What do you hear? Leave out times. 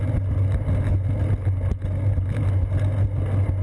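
Steady, loud low rumble picked up by a seat-post-mounted GoPro on a moving bicycle: wind on the camera and vibration from the bike rolling along a concrete path.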